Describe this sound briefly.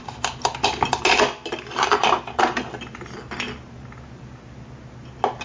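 Plastic toy knife cutting through a Velcro-joined toy mango: a run of rasping Velcro tearing and plastic clicks against a plastic cutting board.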